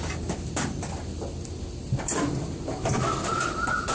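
A few light clicks and knocks from a chrome-plated car radiator grille being handled and turned over on a towel. In the last second a thin, steady whistle-like tone comes in.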